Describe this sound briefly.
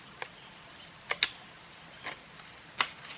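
A hoe chopping into loose earth.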